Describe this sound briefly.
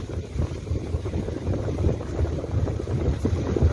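Irregular low rumble of wind buffeting and handling noise on a phone microphone, carried while walking through brush.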